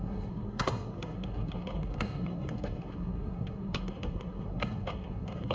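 Typing on a computer keyboard: irregular, scattered key clicks, a few stronger taps among lighter ones, over a low steady background hum.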